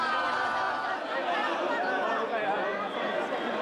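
Loud crowd chatter: many voices talking and calling out at once, none standing out.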